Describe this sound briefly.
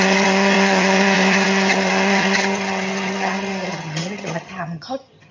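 Philips 600 W blender motor running steadily, grinding a coarse paste in its small jar.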